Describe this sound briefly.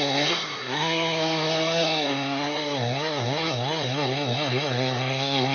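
Large two-stroke chainsaw dropping to a low idle.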